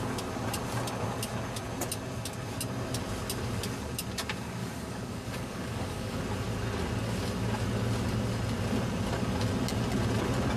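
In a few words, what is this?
car interior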